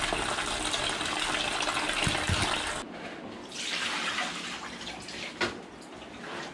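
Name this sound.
water tap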